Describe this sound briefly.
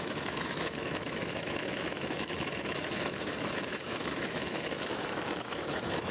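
Longboard's green urethane wheels rolling over coarse asphalt.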